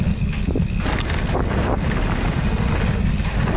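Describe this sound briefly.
Wind rushing over the action camera's microphone as a mountain bike rides a dirt trail, with a steady low rumble. Tyres roll on the dirt, and the bike gives off frequent short knocks and rattles over bumps.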